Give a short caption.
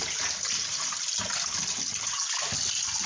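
Tap water running into a plastic bowl in a steel sink while hands rub and rinse fish pieces in it, with irregular splashing.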